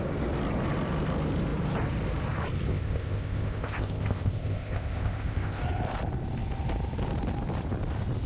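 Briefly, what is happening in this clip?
Racing kart engine heard onboard at speed, its pitch rising and falling again and again with acceleration and braking through the corners, over a loud steady rumble.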